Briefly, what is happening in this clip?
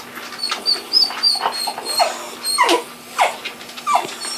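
Two small terriers playing, giving short whines and yips, with scattered clicks and taps from their claws on a tiled floor.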